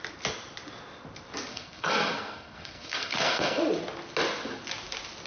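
Frozen, ice-stiff cotton T-shirts cracking and crunching as they are pulled apart by hand: a few sharp crackles, the loudest about three seconds in.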